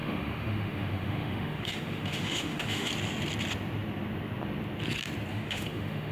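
Crepe paper rustling, with a few light clicks and taps as hands handle a small plastic bottle and craft materials.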